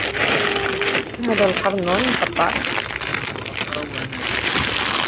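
Plastic bags of packaged vegetables crinkling as they are handled and shifted. A person's voice is heard briefly about two seconds in.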